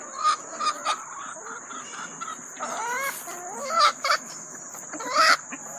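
Free-ranging chickens clucking: a string of short, scattered calls that bend up and down, the loudest about four and a half and nearly five and a half seconds in.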